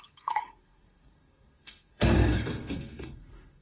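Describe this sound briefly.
Coffee poured from a glass carafe into a ceramic mug.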